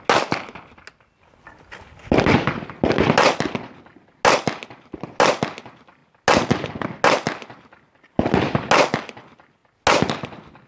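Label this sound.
gunshot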